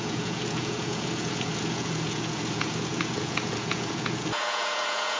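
Beef short ribs and cut vegetables sizzling faintly in a cooking pot, with light crackles. A little before the end the sound changes abruptly to a thinner, steady hiss.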